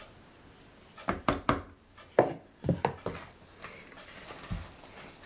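Wooden spoon stirring flour into a moist bread-dumpling mixture in a bowl: soft rubbing and squishing, with a cluster of sharp knocks of the spoon against the bowl from about a half to three seconds in and one more near the end.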